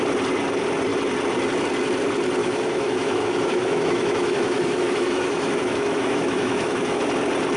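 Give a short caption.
1988 Evinrude 55 HP commercial two-stroke outboard motor running steadily.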